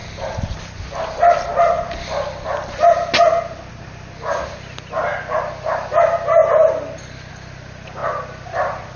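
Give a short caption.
A dog barking over and over, in quick runs of several high-pitched barks separated by short pauses.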